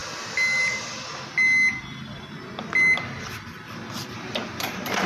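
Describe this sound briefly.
Microwave oven control panel beeping as the heating cycle stops.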